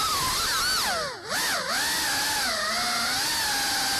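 FPV racing drone's brushless motors and propellers whining loudly, recorded by the onboard camera, the pitch swinging up and down with the throttle. The pitch and level drop sharply for a moment about one and a half seconds in as the throttle is chopped, then the whine climbs back and holds steadier.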